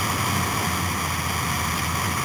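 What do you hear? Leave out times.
Wind rushing over the microphone, mixed with the steady drone of a motorcycle engine at cruising speed on the road.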